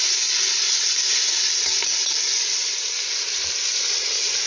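Sliced onions sizzling steadily in hot oil in a cast-iron potjie pot, with a few sharp clicks about one and a half seconds in.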